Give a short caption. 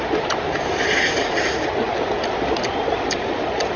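Cooked blood cockle shells clicking as fingers pry them open and handle them.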